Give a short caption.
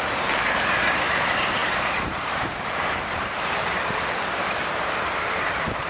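VIA Rail passenger train pulling away and rolling off into the distance: a steady rumble and hiss of its coaches on the rails.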